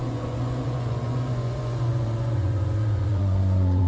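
Heavy truck's diesel engine running steadily, its pitch slowly sinking, most clearly in the last second.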